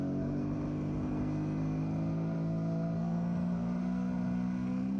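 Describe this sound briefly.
Dirt bike engine running under throttle.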